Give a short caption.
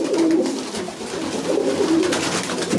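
A flock of Vienna High Flyer pigeons cooing continuously, many low coos overlapping, with frequent short clicks and wing flutters from the birds moving on the wooden landing board.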